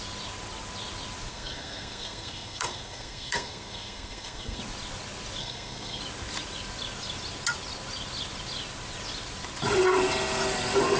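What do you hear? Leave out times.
A few sharp clicks.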